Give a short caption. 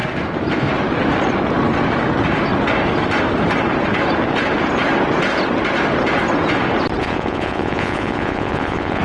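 Diesel engines of a large multi-deck river passenger launch running under way, mixed with the rush of its propeller wash and bow wave churning the water, in a steady, even noise.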